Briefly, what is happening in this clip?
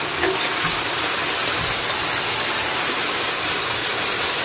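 Slices of pork tenderloin sizzling in hot oil in a nonstick frying pan: a steady hiss. Now and then come short light knocks as metal tongs turn the slices.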